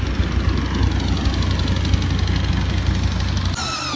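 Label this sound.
RC car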